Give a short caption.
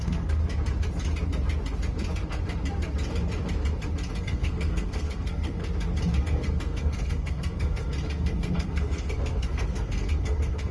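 Electric rack railway train running steadily along the track, heard from inside the driver's cab: an even low drone of the drive and the cogwheel on the rack, with no change in speed.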